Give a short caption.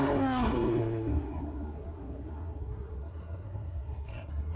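Propeller-driven radio-controlled model airplane of about 50 pounds making three fast low passes. Each pass swells in loudness, and the engine-and-propeller drone drops sharply in pitch as the plane goes by.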